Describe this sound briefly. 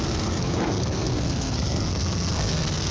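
Motorcycle engines, mostly Harley-Davidsons, rumbling loudly close by as the bikes roll past.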